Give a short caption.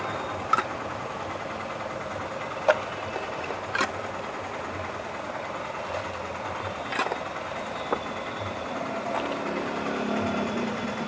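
Steady street traffic noise, with scattered sharp clicks and taps, about eight in all, from ingredients and utensils knocking against a tin mug and glass jars.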